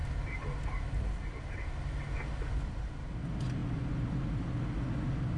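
Boeing 787 flight-deck noise: a steady low rumble while the airliner rolls on the runway, changing about three seconds in to the smoother, even hum of airflow and engines in flight.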